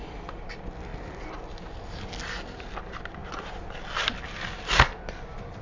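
Plastic blister pack and cardboard backing of a carded Hot Wheels car being crinkled and torn open by hand, in short scratchy bursts, with a sharp snap about five seconds in as the pack gives way.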